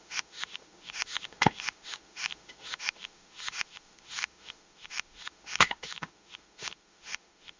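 Ants chewing wood, heard as an irregular run of small dry scratching clicks, several a second, with two sharper, louder clicks about a second in and again about five and a half seconds in.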